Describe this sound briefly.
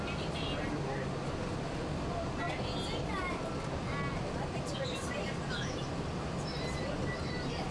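Steady running noise inside a moving monorail car, with a low rumble.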